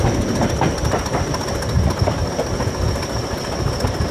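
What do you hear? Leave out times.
English Electric Class 20 diesel locomotive, its eight-cylinder 8SVT engine working under power, with a high steady whistle that slowly sinks in pitch and wheels clicking over rail joints.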